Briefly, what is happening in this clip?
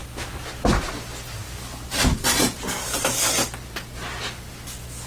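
Thin laser-cut wooden kit sheets being handled.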